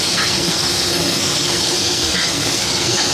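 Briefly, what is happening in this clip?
Blowtorch flame hissing steadily as it heats a radiator header seam for soldering, with a few faint ticks.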